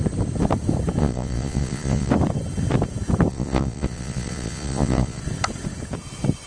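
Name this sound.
wind noise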